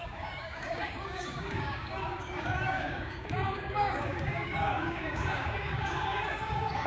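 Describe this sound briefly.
Basketball being dribbled on a hardwood gym floor during a game, amid the chatter and shouts of players and spectators echoing in the gym.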